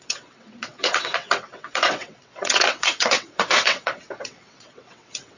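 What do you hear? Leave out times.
Hard plastic parts of a Bakugan toy clicking and clacking as hands work it, in irregular bunches of short sharp clicks.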